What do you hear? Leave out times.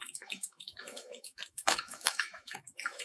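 Cat eating wet food from a bowl close to the microphone: wet chewing and lapping, a stream of short, irregular clicks.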